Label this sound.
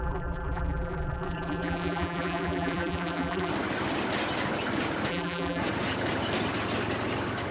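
cattle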